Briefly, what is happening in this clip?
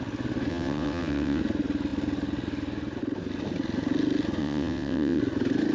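KTM 500 XC-W dirt bike's single-cylinder four-stroke engine running under constantly changing throttle, the revs rising and falling.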